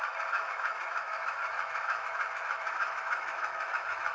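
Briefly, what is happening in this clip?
HO scale model diesel locomotive running slowly, its engine sound coming from a small speaker with an even rattling pulse and no low bass.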